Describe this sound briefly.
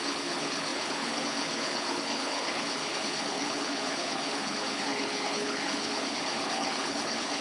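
CNC lathe running steadily as its cutting tool turns a large metal ring, a continuous machine noise with no breaks.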